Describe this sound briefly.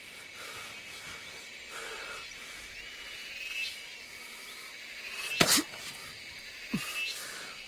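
Rural outdoor ambience: a steady high insect drone.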